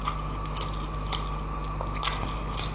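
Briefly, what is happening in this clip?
Close-miked chewing of mouthfuls of pork dinakdakan and rice eaten by hand, with frequent short wet mouth clicks and crunches, over a steady background hum.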